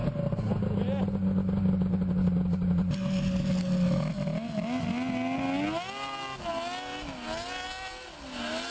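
Polaris XLT 600 three-cylinder two-stroke snowmobile engine with an aftermarket DG exhaust can, running at a steady pitch, then revving up about four seconds in as the sled pulls away, its pitch swooping up and down several times.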